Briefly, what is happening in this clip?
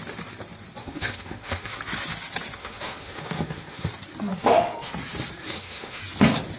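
Plastic wrapping and cardboard packing crinkling and rustling as a printer is unpacked by hand, with a few louder scrapes and knocks.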